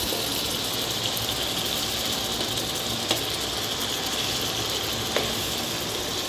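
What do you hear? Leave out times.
Masala-coated fish steaks sizzling in shallow oil in a frying pan, a steady hiss, with now and then a click of a metal spoon against the pan as the pieces are turned.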